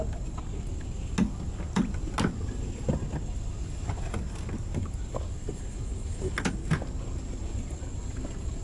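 Irregular knocks and taps, about half a dozen sharp ones, over a low steady rumble: fishing gear being handled while a hooked fish is brought up out of the water.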